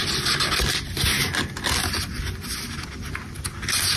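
Sheets of printed paper being slid and shuffled on a table by hand: soft paper rustling and scraping, with a few light knocks.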